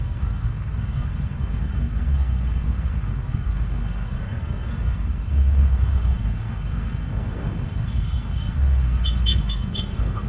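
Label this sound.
traffic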